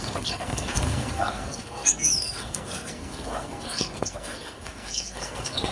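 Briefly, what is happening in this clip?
Gouldian finches fluttering and chirping.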